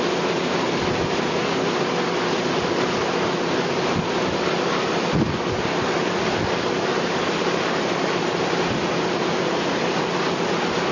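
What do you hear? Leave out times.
Steady in-flight drone of aircraft engines and propellers under a heavy rush of wind noise on the microphone, with no change in pitch or level.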